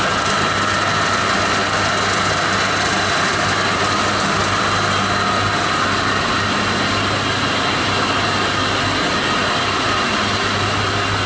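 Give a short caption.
Corn-chip production line machinery running steadily: a continuous mechanical din with a steady low hum.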